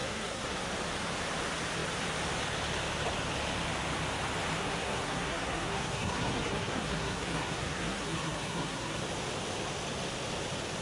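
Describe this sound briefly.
Steady rushing noise like fast-flowing floodwater.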